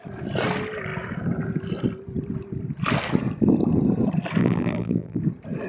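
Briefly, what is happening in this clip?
Water lapping and splashing in irregular surges.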